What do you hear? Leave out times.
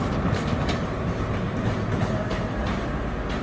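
CrossCountry High Speed Train with MTU-engined Class 43 power cars drawing away past close by: continuous running noise and wheels clicking over the rail joints and points.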